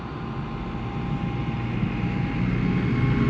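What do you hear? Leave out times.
Diesel railcar, a Stadler Regio-Shuttle RS1, approaching under power: its engine drone and a thin whine grow steadily louder as it draws near.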